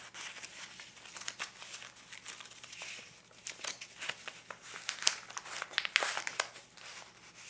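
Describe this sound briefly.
A stack of US paper bills, $20s and $50s, handled by hand: flipped, rubbed and crinkled, giving crisp paper rustles and sharp snaps in irregular flurries.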